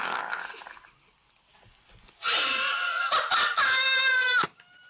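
A woman's shrill, high-pitched scream, held for about two seconds in the second half and cutting off suddenly. A shorter noisy vocal outburst comes at the start.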